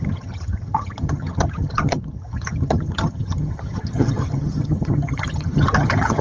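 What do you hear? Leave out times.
Wind buffeting the microphone in uneven gusts.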